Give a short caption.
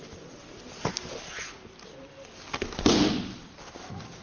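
Bodies moving on tatami mats during a jiu-jitsu takedown.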